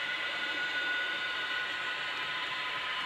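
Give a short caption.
Sound-equipped model of a Union Pacific 'Veranda' gas-turbine locomotive running, its sound system giving a steady high turbine whine over the running noise of model trains on the track.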